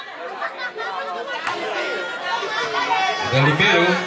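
Crowd of spectators chattering and calling out, many voices overlapping, with one sharp knock about one and a half seconds in and a louder low shout near the end.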